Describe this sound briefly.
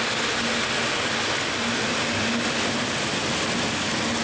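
Model trains running on layout track: a steady rolling hiss of wheels on rails with a thin motor whine.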